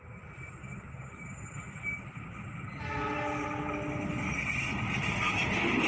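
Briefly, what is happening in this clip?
Argo Parahyangan passenger train approaching and passing close by.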